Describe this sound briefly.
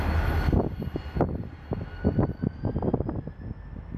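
A CSX diesel locomotive running light at close range: engine rumble and high squealing from the wheels.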